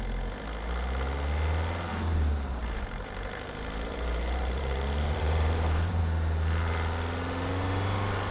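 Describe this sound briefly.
Skoda Octavia 1.6 TDI (CAYC) four-cylinder diesel engine, heard close from under the bonnet while driving. Its pitch rises as the car accelerates and drops back, several times over.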